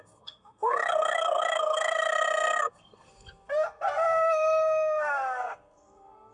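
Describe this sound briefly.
Rooster crowing: the tail of one crow.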